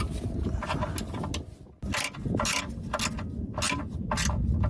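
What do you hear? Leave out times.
Ratchet wrench and metal hand tools clicking and clinking while the bolts of a rubber exhaust mount are worked under the car.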